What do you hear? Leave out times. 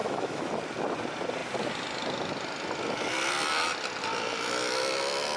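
Road traffic passing close by: cars and motorbikes going past one after another, the noise swelling and fading with each pass.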